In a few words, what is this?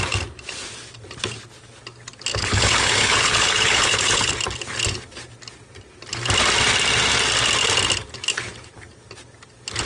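quilting machine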